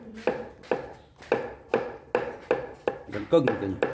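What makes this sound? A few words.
cleaver chopping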